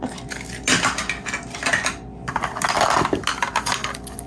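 Small hard-plastic clicks and taps as a hollow plastic toy capsule is handled. They come irregularly, with a sharp pair about a second in and a denser run of clicks a little past the middle.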